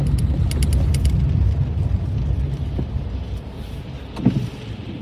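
Car road noise heard from inside the cabin while driving on a wet road: a steady low rumble that fades over the second half as the car slows to a stop at traffic lights. A few light clicks come about half a second in, and there is a brief sharp sound near the end.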